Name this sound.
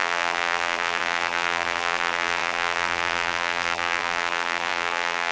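audience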